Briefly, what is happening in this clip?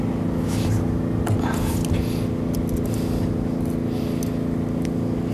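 A steady low mechanical hum runs throughout.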